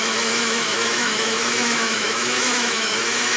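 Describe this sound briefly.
Countertop blender with a glass jar blending a banana milkshake: a few light clicks as the lid is fitted.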